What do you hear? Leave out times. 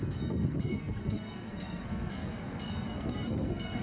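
St. Louis MetroLink light rail train rumbling along the track as it approaches the platform, growing slightly louder as it nears.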